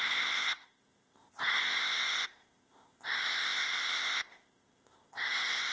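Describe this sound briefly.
Hedgehog hissing.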